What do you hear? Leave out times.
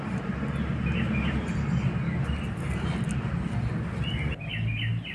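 Small birds chirping in repeated short clusters, over dry crackling and rustling as dried poppy seed pods are broken open and their seeds shaken out.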